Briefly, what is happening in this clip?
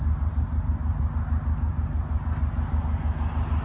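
Subaru Impreza STi Type UK's forged flat-four boxer engine idling, a steady, low, unevenly pulsing exhaust note.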